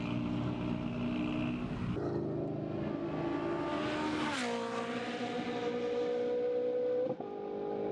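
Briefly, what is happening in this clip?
Race car engines at high revs accelerating on a circuit, their pitch climbing.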